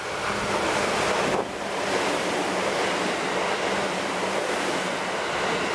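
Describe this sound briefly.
JR West 221 series electric train running through the station at speed without stopping.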